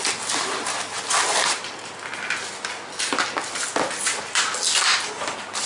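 Packaging being handled, plastic wrap and foam inserts rustling and crinkling in irregular bursts with scattered sharp crackles.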